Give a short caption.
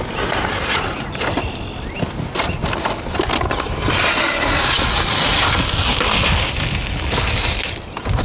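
Release paper crinkling and rustling as it is peeled off self-adhered stretch flashing tape, with hands smoothing and pressing the sticky tape down, and scattered small clicks and taps.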